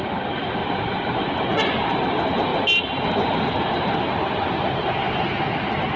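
A Rotem Toshiba 2000-class electric multiple unit running past on the elevated light-rail track, a steady running noise mixed with road traffic. A short, loud horn toot sounds about two and a half seconds in.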